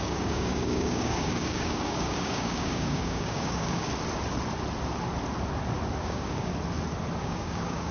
Walhain, Belgique - Wind in barley
A small wind in barley field.
7 August 2016, 14:30